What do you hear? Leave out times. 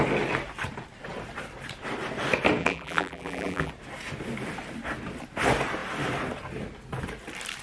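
Unpacking noises: cardboard box flaps and a molded pulp packing tray being handled and slid out of the box, with plastic wrap crinkling, in irregular rustles and a few short knocks.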